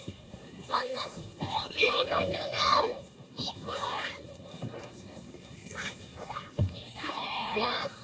Cadzand, Nederlands - Children playing in a boat
During a very sunny sunday afternoon, children playing in a big pirates boat.